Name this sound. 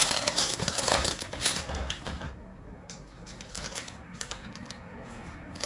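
chip bag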